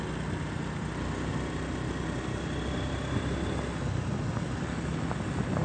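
Motorcycle being ridden at a steady speed: a steady engine hum with road noise.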